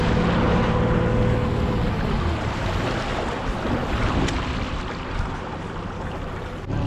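Boat motor running steadily, its pitch falling and fading about two seconds in as it is throttled back, leaving the wash of water along the hull and wind on the microphone. The motor sound starts again abruptly near the end.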